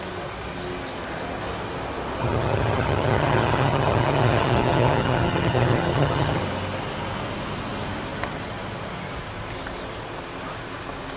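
Low engine rumble of a passing vehicle, swelling to a peak about five seconds in and then fading away, with faint high chirps above it.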